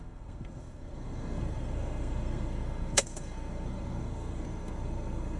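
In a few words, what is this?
vehicle engine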